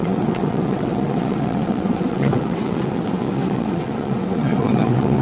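Toyota Hilux SW4 diesel running on the move, heard inside the cabin: a steady low engine drone with road and tyre noise.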